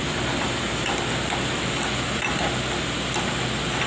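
Sharp metallic clicks and taps, a handful spread over a few seconds, as a wrench works the hydraulic hose fittings on an excavator's arm while the bucket is swapped for a hydraulic breaker. Under them runs the steady hum of the excavator's diesel engine idling.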